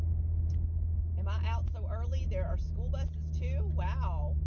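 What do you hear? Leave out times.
Steady low road and engine rumble heard inside the cabin of a moving car.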